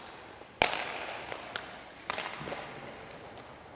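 Ice hockey shot at a goalie: one sharp crack of stick on puck and puck on gear about a second in, ringing in the arena, followed by a few lighter knocks of puck and stick on the ice.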